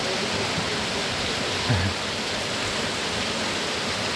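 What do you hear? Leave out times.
Waterfall pouring close by: a steady, even rush of falling water and spray.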